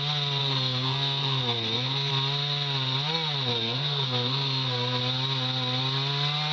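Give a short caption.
Two-stroke chainsaw cutting into a tree stump.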